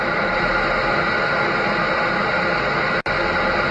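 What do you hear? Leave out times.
Electric dryer running steadily: an even rush of air over a constant motor hum with several fixed tones.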